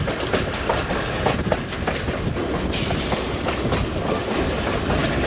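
Rail vehicle running along the track, its wheels clicking and clattering over a steady low running noise.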